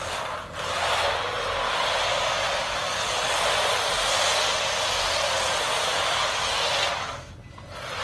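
Kyosho Mini-Z AWD RC drift car running and sliding on a laminate floor: a steady scrubbing hiss of small drift tyres and electric drivetrain. It breaks briefly twice near the start and eases off near the end.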